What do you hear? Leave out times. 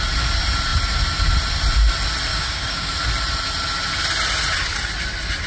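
Cordless drill spinning a rotary brush rod inside a dryer vent duct, the rod rattling and scraping in the duct. The motor's high whine holds steady, dipping briefly several times.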